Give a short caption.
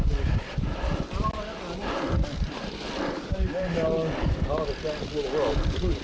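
Gravel bike climbing a steep, rough dirt road covered in fallen leaves: tyres crunching over leaves and rocks, with frequent low bumps and rattles as the bike jolts over the rough surface.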